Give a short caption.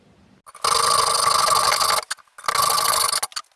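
A hand hacksaw rasps through the thin sheet-steel wall of a two-stroke expansion chamber held in a vice, cutting the pipe apart.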